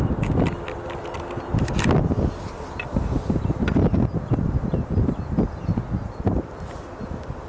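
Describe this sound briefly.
Strong wind buffeting the camera microphone.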